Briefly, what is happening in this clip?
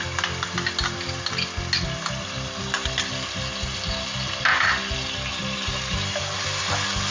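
Wooden spatula stirring and scraping fresh curd into frying masala in a nonstick pan, with the mix sizzling steadily.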